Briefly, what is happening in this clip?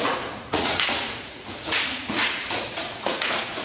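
Rattan swords striking shields and armour in SCA heavy-armoured sparring.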